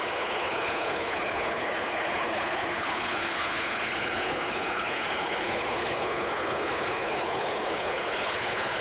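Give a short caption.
Lockheed Martin F-35B in a jet-borne hover, its F135 turbofan and shaft-driven lift fan running loud and steady, with whining tones that drift in pitch, as it descends for a vertical landing.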